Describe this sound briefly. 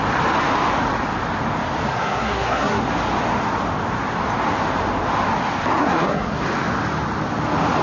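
Very noisy road traffic: a steady stream of cars passing close by on the bridge deck, their tyres hissing and engines humming.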